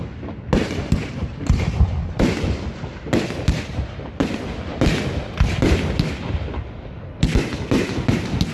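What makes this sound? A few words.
fireworks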